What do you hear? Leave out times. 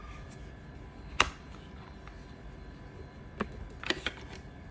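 Packaging handled during a monitor unboxing: plastic wrap and paper crinkling and rustling, with scattered clicks and knocks of parts set down.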